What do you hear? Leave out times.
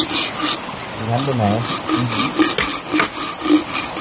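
Digging tool jabbing and scraping into wet, muddy soil to dig a post hole for a bamboo post.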